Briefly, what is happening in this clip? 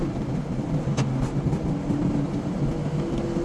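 A car driving along a road: steady engine and tyre rumble, with a few short sharp clicks.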